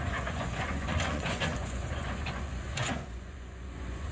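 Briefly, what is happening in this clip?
Caterpillar 320 excavator's diesel engine running steadily while it digs, with scattered clanks from the bucket and boom.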